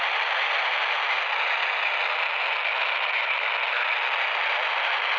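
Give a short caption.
Baofeng UV-3R handheld radio tuned to the ISS downlink on 145.800 MHz.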